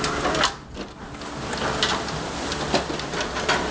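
Live king crabs' shells clicking and knocking against a plastic sorting table, over a steady hum of boat machinery. The sound drops away briefly a little under a second in.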